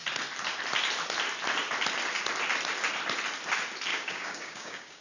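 Audience applauding, a dense patter of many hands clapping that thins out and fades away over the last second or so.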